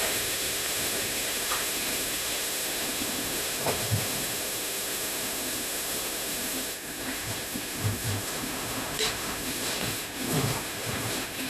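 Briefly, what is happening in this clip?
A metal spoon scooping through watermelon hwachae in a glass bowl, clinking against the glass now and then.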